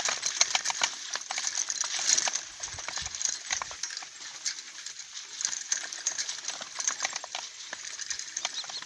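Rapid, irregular clicking and rustling from a bicycle being pushed on foot along a rough, grassy path, with a few low thumps about three seconds in.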